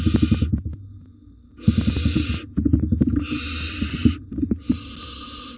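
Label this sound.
barn owl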